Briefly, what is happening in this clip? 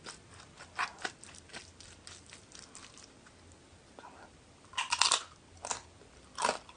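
Close-miked crunching and chewing of a crispy fried rempeyek cracker: a few scattered crunches.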